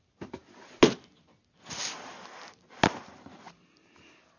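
Two sharp knocks about two seconds apart, with rustling and small clicks between them, like something being bumped and handled close to the microphone.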